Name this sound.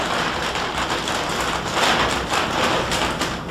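plastic rustling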